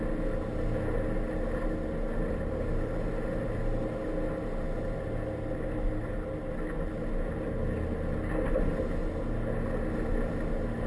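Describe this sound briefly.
Inflatable boat's outboard motor running steadily while under way, over the wash of choppy water along the hull.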